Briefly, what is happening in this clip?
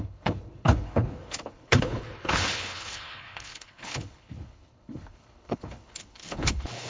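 Workshop tool and handling noise: a run of sharp metallic clinks, taps and knocks from wrenches on metal fittings.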